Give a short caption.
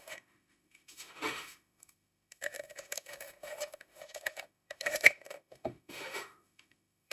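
Hard pieces of peanut brittle being handled and dropped into a plastic tub.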